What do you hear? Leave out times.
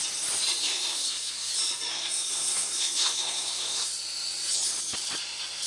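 Pressure washer spraying a cylinder head.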